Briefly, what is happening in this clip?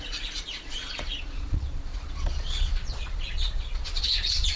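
Birds chirping in short, repeated high calls.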